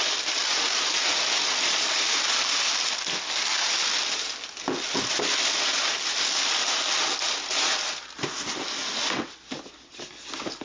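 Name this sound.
wrapping paper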